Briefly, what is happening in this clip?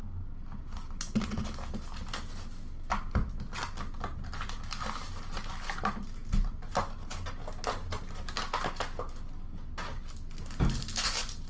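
Upper Deck SP Authentic hockey card packs being torn open, the wrappers crinkling, with the cards handled and a few sharp knocks on the counter.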